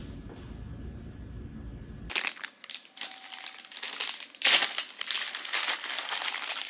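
Clear plastic zip-top bag crinkling and rustling in the hands as it is opened and a food container is pulled out. This follows a low steady rumble that cuts off about two seconds in.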